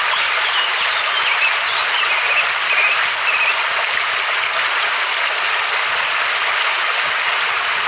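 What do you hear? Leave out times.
Steady rush of running water, like a stream. Faint short high notes are scattered over it now and then.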